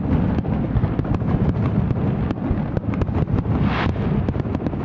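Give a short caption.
Aerial fireworks display: a rapid, continuous run of bangs and crackles as shells burst overhead.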